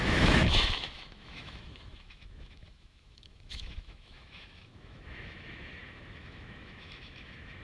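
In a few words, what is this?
wind noise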